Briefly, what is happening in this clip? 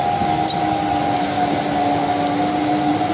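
Wood-pellet heater's electric fan running: a steady whirring hum with a constant whine and a lower tone that wavers in pitch. A few brief knocks.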